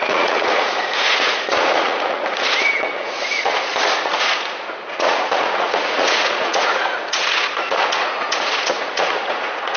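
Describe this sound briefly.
Many fireworks and firecrackers going off at once in dense, overlapping bangs and crackles.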